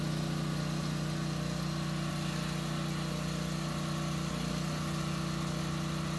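An engine running steadily at a constant speed, giving an even hum that does not change in pitch or loudness.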